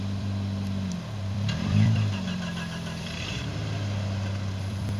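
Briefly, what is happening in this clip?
Off-road vehicle engines running steadily under load while towing a stuck vehicle out of a rut.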